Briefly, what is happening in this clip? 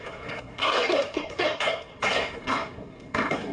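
Dishes clinking and clattering as a dishwasher is unloaded.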